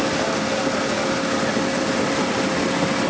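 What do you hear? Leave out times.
Motorboat engine running steadily at cruising speed, with water rushing past the hull and wind over the boat.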